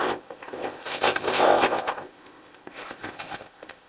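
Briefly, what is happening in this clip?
Clear plastic blister tray crackling as it is handled.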